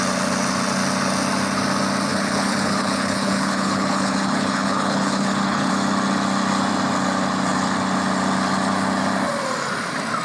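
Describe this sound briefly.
Heavy diesel earthmoving machine, a beach bulldozer, running steadily and close.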